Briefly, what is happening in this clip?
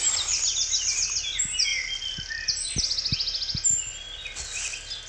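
Several songbirds singing and chirping at once.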